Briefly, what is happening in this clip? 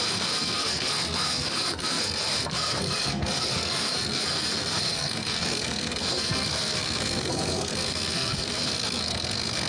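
Sailboat winch ratcheting as a sheet is cranked in.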